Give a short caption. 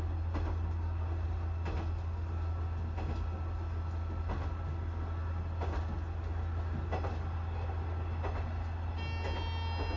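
KiHa 100 diesel railcar running along the line, its engine a steady drone with faint clicks from the wheels over the track.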